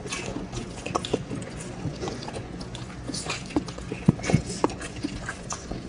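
Close-miked chewing and lip smacking of people eating grilled chicken and rice by hand: irregular soft clicks and wet mouth sounds.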